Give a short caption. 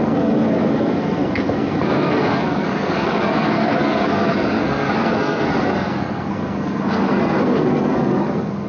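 Propeller light aircraft engine running on the ground.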